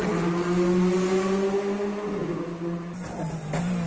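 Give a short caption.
R5 rally cars driven flat out on asphalt stages: engines revving hard.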